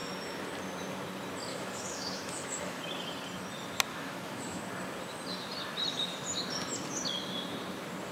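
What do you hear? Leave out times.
Small birds chirping and singing in short, frequent phrases over a steady low outdoor background hum.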